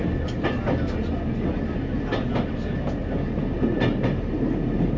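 NER Autocar railcar running along the line, heard from the driver's cab: a steady low rumble from the running gear and drive, with irregular sharp clicks and knocks from the wheels on the track.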